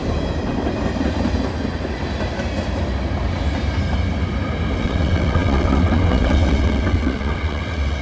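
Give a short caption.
Freight cars of a long manifest train rolling past close by: a steady rumble of wheels on rail, swelling and easing slowly in loudness.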